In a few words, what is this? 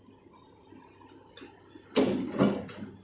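excavator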